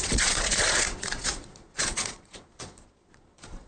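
Topps Chrome F1 trading cards being handled and flipped through: a quick run of sliding, flicking card sounds for the first second and a half, then a few separate light clicks.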